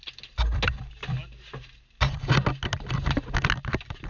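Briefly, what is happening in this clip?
Hand digging at a sandy tunnel face.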